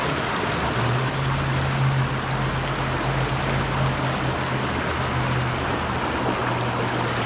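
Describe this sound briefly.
Creek water rushing over rocks in small rapids: a steady rush that grows louder as the camera nears the water.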